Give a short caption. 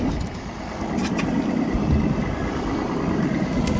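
Wind buffeting the microphone on a small boat on choppy water: an uneven low rumble, with a few faint clicks.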